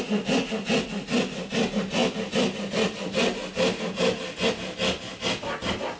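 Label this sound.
drywall saw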